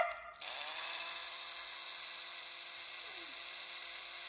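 A dog barks once, then a cordless drill runs steadily for about four seconds with a constant high whine, spinning a mixing attachment in a glass of liquid, and stops.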